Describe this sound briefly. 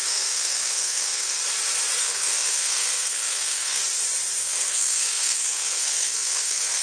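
Budget Chinese handheld plasma cutter running a steady, loud hiss as its arc cuts through a solid mild steel bar about an inch thick, close to the most the small machine can cut.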